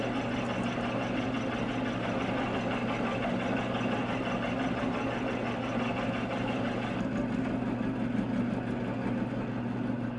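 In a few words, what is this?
milling machine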